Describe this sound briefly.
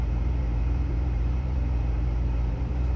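Steady low rumble with a faint steady hum and no distinct events. It is the ambient sound of a large outdoor crowd standing silent in a city, heard through a television broadcast during a moment of silence.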